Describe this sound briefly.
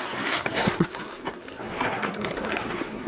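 Handling noise from a plastic-wrapped burrito on a paper plate.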